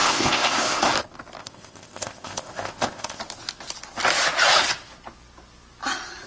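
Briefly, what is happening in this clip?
Wrapping paper being torn and crumpled as a flat, framed gift is unwrapped.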